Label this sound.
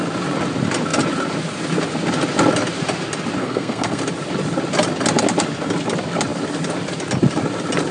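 golf cart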